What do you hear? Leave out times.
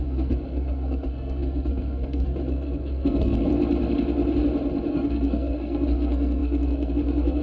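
Railroad speeder (track motorcar) travelling along the rails.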